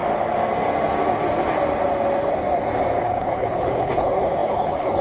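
Off-road 4x4's engine running steadily under load as it wades through deep muddy water.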